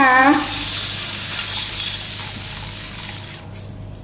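Water being poured into a hot wok of frying spice paste: a steady sizzling, pouring hiss that slowly fades and cuts off suddenly near the end.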